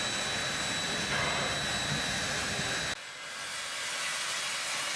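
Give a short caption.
Ex-South Australian Railways RX-class steam locomotive No. 207 hissing loudly as it blows steam from its cylinder drain cocks.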